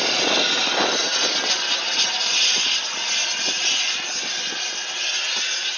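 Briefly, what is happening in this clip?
Narrow-gauge steam locomotive Palmerston, an 1864 George England 0-4-0 saddle tank.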